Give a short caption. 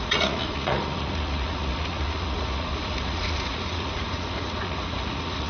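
Vegetables and sauce sizzling steadily in a wok, with a few sharp clicks of the spatula striking the pan.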